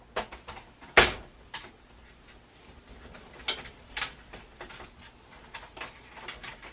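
Handling clicks and knocks of a metallic watercolor palette tin being set down and opened on a craft mat, with one sharp knock about half a second in and a few lighter clicks after.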